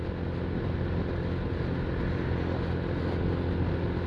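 Motor scooter engine running steadily at cruising speed on the road, an even drone with no change in pitch. The engine is freshly top-overhauled and fitted with a new exhaust.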